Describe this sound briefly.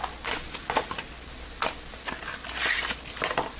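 Foil wrappers of Panini Absolute basketball card packs crinkling and tearing as they are opened by hand, with scattered sharp rustles and clicks of cards and packaging being handled.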